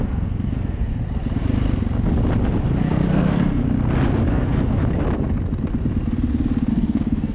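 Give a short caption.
Dirt bike engine running under way, its pitch rising and falling as the throttle is opened and closed over rough ground. Occasional knocks and rattles come from the bike.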